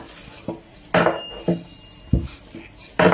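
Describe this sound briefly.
Kitchen utensils knocking and clattering on a stone countertop.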